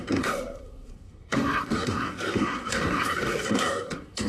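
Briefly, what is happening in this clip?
Steel spoon scraping and clinking against an aluminium pot while stirring sugar as it melts into caramel. The strokes are quick and irregular.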